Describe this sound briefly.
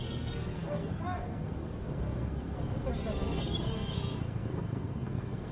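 Street traffic: engines of auto-rickshaws, scooters and cars running close by.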